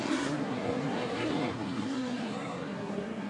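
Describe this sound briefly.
Several V6 enduro race cars running together on a short oval, their engines overlapping and rising and falling in pitch as the pack laps and passes.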